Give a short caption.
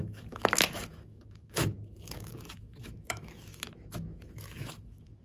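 Glossy slime mixed with clay being pressed, stretched and poked by hand: irregular sharp pops and clicks as the slime sticks, lets go and traps air.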